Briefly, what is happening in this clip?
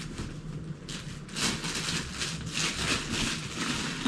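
Rustling and crinkling of a cloth drawstring bag and the packaging inside as it is opened and rummaged through, an irregular run of soft scrapes and crackles.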